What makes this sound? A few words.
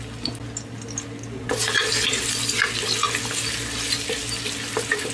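frying onions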